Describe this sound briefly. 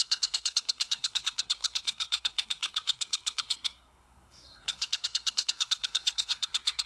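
Oriental dollarbird (tengkek buto) giving its chattering 'ngekek' call: a fast, steady run of rattling notes in long bouts, broken by four short pauses.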